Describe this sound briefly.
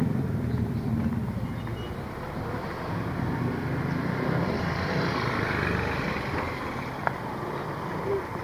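Street traffic.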